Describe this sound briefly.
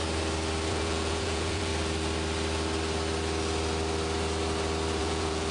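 Piston engine and propeller of a high-wing single-engine light aircraft in flight, heard inside the cabin as a loud, steady, unbroken drone.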